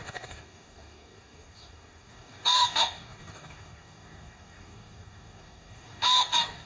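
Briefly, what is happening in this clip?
Pheasant calling.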